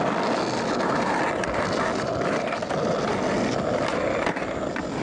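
Skateboard wheels rolling over rough asphalt with a steady grinding rumble, broken by a few sharp clicks and one loud clack about four seconds in.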